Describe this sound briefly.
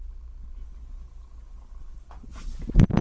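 Handling noise on the camera's microphone. A low steady hum.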